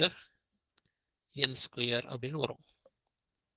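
Brief speech: a man's voice says two short phrases, one at the very start and one about one and a half seconds in, with dead silence around them.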